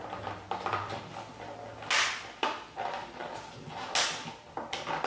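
Clear plastic clamshell container being pressed shut, its lid snapping onto the locking tabs in a series of sharp plastic clicks, the loudest about two seconds in and about four seconds in.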